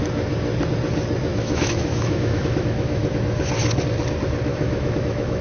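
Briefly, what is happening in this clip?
An engine running steadily with a low, even hum, with short crunching or hissing noises now and then.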